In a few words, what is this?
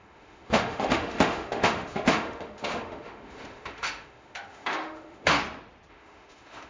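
rooster, knocking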